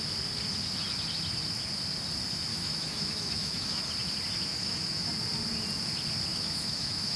20210625.summer.twilight
Peaceful nature ambiance in a forested, rural area in N Spain, with many birds calling, crickets chirping, and some occasional bee buzzing. Recorded near Perapertú (Palencia Province, N Spain) using a matched Stereo Pair (Clippy XLR, by FEL Communications Ltd) into Sound Devices Mixpre-3.